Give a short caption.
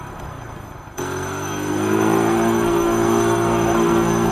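Yamaha Mio Sporty scooter's engine pulling hard under throttle: its pitch climbs.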